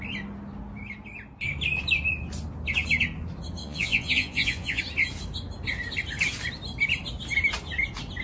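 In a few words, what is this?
birds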